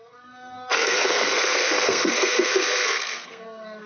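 Overvolted motor of a modified Nerf Vortex Nitron disc blaster revving up with a rising whine. It then fires a continuous burst of discs that rattles for about two and a half seconds, and the motor winds down with a falling whine near the end.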